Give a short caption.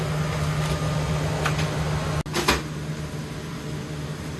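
Steady low hum of a ventilation fan, with several sharp clinks and clatters of metal kitchenware scattered through.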